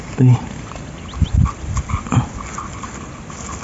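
A brief spoken syllable, then a few faint low thumps spread over the next two seconds.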